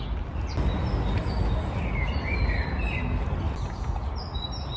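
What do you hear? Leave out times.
Outdoor ambience: a steady low rumble with faint bird chirps now and then.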